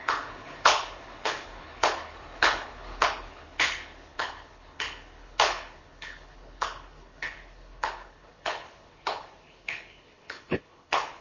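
Hand claps in a steady rhythm, a little under two a second, about twenty in all, as the arms swing together in front of the chest; the clapping stops near the end.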